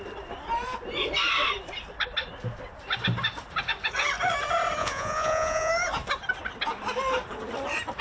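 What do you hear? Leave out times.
Chickens.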